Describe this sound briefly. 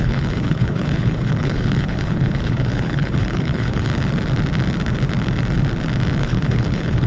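Bunsen burner's blue gas flame burning with a steady low rush and hiss.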